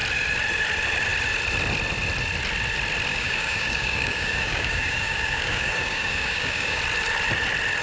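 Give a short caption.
Onsra Black Carve belt-drive electric skateboard under way.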